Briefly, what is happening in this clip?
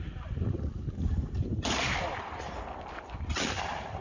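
Break-action shotgun firing at skeet.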